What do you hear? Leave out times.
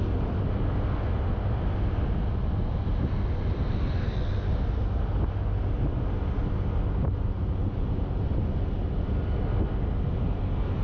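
A motorcycle running steadily at cruising speed, its engine a constant drone under wind rushing over the microphone.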